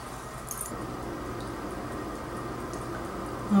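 Steady low background noise with no distinct sound event.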